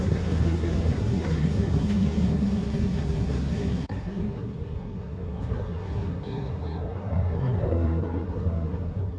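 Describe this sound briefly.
An engine running steadily, a low hum.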